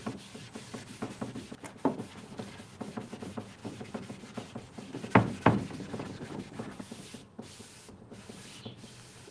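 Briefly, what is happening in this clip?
Cloth and paper towel rubbing across wood veneer drawer fronts, wiping white gel stain on and the excess off.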